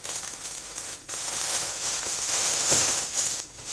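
Clear plastic garment bag crinkling and rustling as it is pulled open by hand, getting louder near the end and then stopping.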